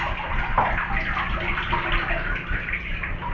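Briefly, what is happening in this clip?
Bathwater sloshing and splashing in a filled tub as a person moves about in it fully clothed, with dripping as the boots are lifted out of the water.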